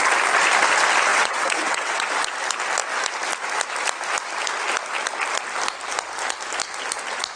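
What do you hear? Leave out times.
Audience applauding in a hall.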